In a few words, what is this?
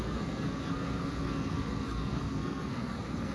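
truck engine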